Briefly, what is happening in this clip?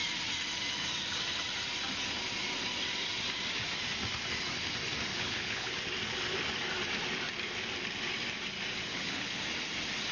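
Battery-powered Plarail toy trains running on plastic track: a steady high whir of their small motors and gearboxes, with faint clicking from the wheels.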